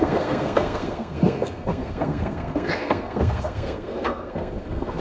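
Wind buffeting the microphone and water rushing and splashing around a small open fishing boat at sea, an uneven noise without a steady rhythm.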